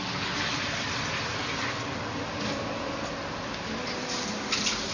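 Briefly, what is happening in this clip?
Water running from a kitchen tap into a stainless steel sink while a metal pot is washed, a steady rushing splash.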